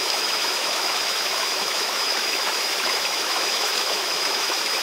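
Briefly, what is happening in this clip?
Steady wash of stream water running over rocks.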